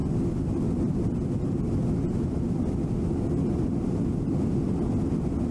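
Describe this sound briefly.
Steady low rush of river water pouring over Brooks Falls, an even rumble that doesn't change.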